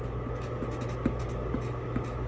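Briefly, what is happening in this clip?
Coloured pencil scratching faintly on paper in quick, short, repeated strokes, shading in fur.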